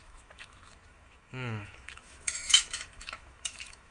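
A metal spoon scraping and clinking against a plate of noodles in a few short strokes, the loudest about two and a half seconds in. A brief low hum from the eater comes just before it.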